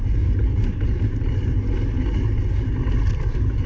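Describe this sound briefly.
Steady low rumble of wind and ground vibration on the microphone of a camera carried by a cyclocross rider on the move, with a few light clicks and rattles from the bike.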